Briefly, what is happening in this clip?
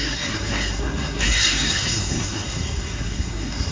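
Freight train of autorack cars rolling by on a curve. Wheels rumble steadily on the rail, and high-pitched wheel squeal comes and goes.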